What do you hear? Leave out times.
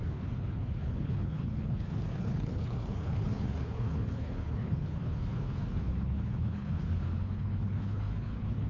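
Steady road traffic noise.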